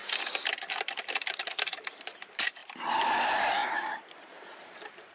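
Metal fish lip gripper and hanging scale hook rattling as a sockeye is hung up to be weighed: a dense run of quick clicks for a couple of seconds and one sharp click. A louder sustained sound follows for about a second.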